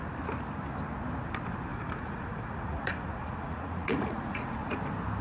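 Parts of an electric grill's pedestal stand being handled and fitted together: a few sharp clicks and knocks, the loudest two about two and a half and three and a half seconds in, over a steady outdoor background hiss.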